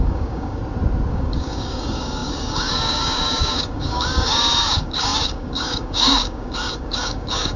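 Cordless drill working in a van's dashboard: it starts about one and a half seconds in and runs steadily with its pitch rising and falling. Then it goes in short trigger pulses, about two or three a second, spinning up and stopping each time, until near the end.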